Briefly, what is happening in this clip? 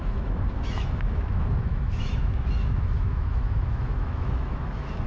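Birds calling several times.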